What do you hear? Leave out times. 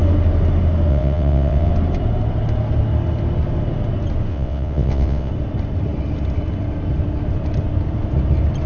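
Interior running sound of a CNG-powered Isuzu Erga city bus (PDG-LV234N2 modified) on the move: a heavy engine and drivetrain rumble.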